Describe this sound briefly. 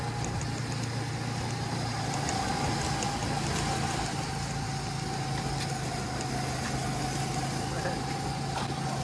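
Go-kart engine running steadily under throttle, heard from the driver's seat, with a whine that drifts a little up and down in pitch over a constant low hum and a rumbling rush of noise.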